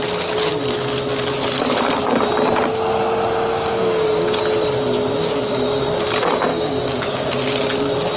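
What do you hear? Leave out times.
Vacuum cleaner running over a rug, its motor holding a steady whine while the brushroll picks up crunchy debris.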